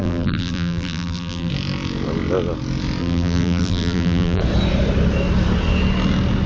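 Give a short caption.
Motor scooter engine running while riding, under steady wind rush on the microphone.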